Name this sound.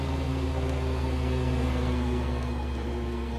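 air conditioner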